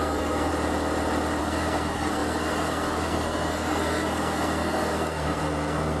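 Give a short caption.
Honda Cross Cub 110's single-cylinder four-stroke engine running steadily as the motorcycle cruises along, heard from the rider's position. Its pitch shifts only slightly, over a constant rush of noise.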